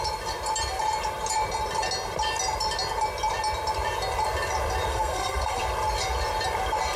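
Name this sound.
horse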